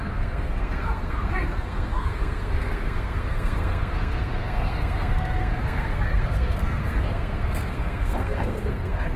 People's Square park, Shanghai - walk in the park
Walking through the Recreation Area, Binaural recording, Zoom H6+ Soundman OKM II
Shanghai, China, 23 November 2013